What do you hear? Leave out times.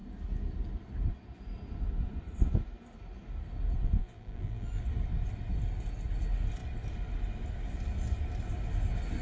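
Class 69 diesel-electric locomotive, with its EMD 12-cylinder two-stroke engine, passing at the head of a freight train.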